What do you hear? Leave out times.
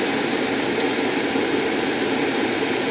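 Car air-conditioning blower running steadily inside the cabin: an even rush of air noise.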